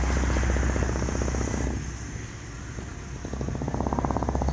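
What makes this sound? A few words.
engine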